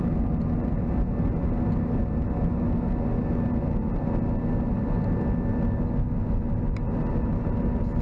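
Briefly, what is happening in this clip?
Cabin noise of an Airbus A320-232 on the ground, heard from a window seat over the wing: its IAE V2500 turbofan engines running steadily at low power with a deep rumble and a steady hum.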